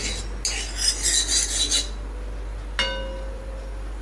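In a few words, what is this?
ladle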